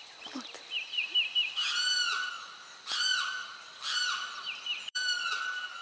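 Peacock calling: four loud, ringing calls about a second apart. A short run of quick high chirps comes just before them.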